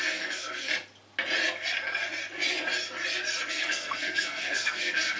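A utensil stirring yeast into warm sugar water in a bowl, scraping against the bowl in rapid, regular strokes, with a brief pause about half a second in.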